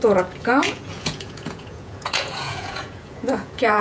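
Hawkins hard-anodised pressure cooker being opened: its metal lid clicks against the body, then scrapes briefly against the rim as it is worked free and lifted out.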